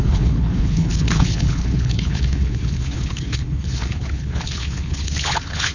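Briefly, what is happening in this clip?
Hands scraping and pushing loose damp soil.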